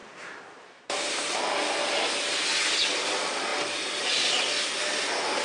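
Scrubbing on a dirty wooden window sill: a gloved hand rubbing a cloth over the wood, a steady rasping rub with a couple of louder strokes. It starts suddenly about half a second in and cuts off shortly before the end.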